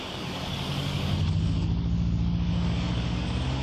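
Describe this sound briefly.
A motor vehicle driving past on the road.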